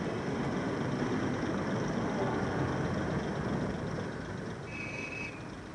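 Street tram running past, a steady rumble loudest for the first four seconds or so and then easing off. A brief high ring about five seconds in.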